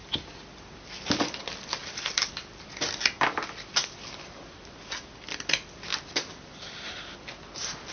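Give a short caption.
Rose stems being trimmed and pushed into a floral foam ball: scattered short snips, clicks and leaf rustles, with quieter gaps between.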